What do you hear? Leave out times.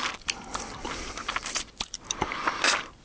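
A person chewing and eating by hand, close to the microphone: irregular wet mouth clicks, smacks and crunches.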